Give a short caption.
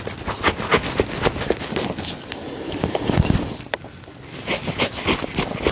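Condor Mini Bushlore's small Scandi-ground carbon-steel blade shaving feather-stick curls off a wooden stick.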